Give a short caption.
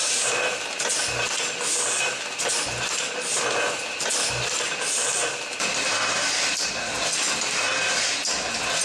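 Motor-driven letterpress printing press running, its mechanism clicking and clanking in a steady repeating rhythm.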